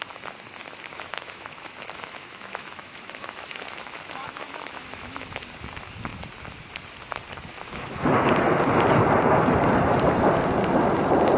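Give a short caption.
Steady rain falling, with fine ticks of individual drops.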